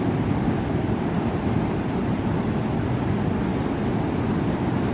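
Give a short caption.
A quieter low rumbling noise.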